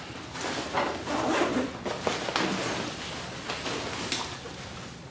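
A backpack's clamshell main compartment being zipped open and folded out by hand, in a series of irregular zipper pulls and fabric rustles with a few knocks.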